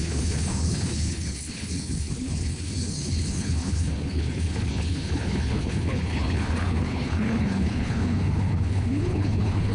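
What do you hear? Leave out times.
Steady low rumble inside a moving car's cabin as it runs alongside a freight train of covered hopper cars, the road and train noise blending together.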